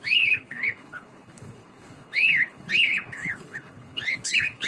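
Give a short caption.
Cockatiels calling.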